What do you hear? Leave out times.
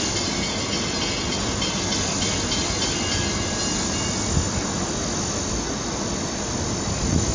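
Distant rumble of an approaching Long Island Rail Road train led by an EMD DE30AC diesel-electric locomotive, under a steady high-pitched hiss of insects in the trees.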